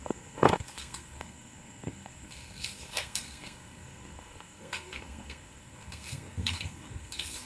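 A spoon clinking and scraping against metal dishes as curry is served onto a steel plate: a few scattered clinks, the loudest about half a second in and a small cluster near the end.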